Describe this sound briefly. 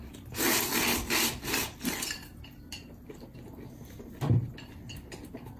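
A man slurping noodles from a bowl held to his mouth.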